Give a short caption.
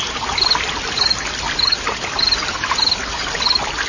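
Rainforest ambience.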